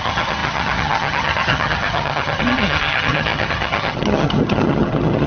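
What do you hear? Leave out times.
NZR Ja-class steam locomotive Ja1271 hauling a passenger train.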